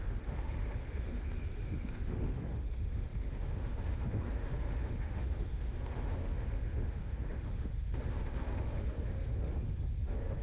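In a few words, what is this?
mountain bike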